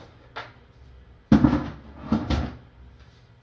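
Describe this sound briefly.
Irregular knocks, bumps and clatter, like household objects being moved and set down.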